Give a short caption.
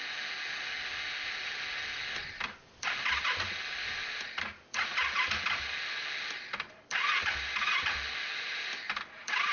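KTM 690 electric starter spinning and clacking without engaging the engine, over about five presses of the starter button. Each press opens with a burst of rapid clacks and settles into a steady whir. It is the sign of a failing starter clutch (freewheel) or torque limiter.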